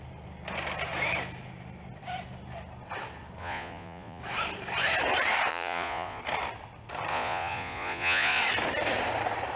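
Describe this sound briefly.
HPI Baja 5B 1/5-scale RC buggy with a brushless motor on an 8S battery, driven fast on pavement.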